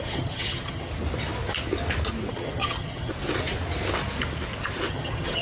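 A person chewing raw cucumber and carrot close to the microphone: irregular short crisp crunches and mouth clicks.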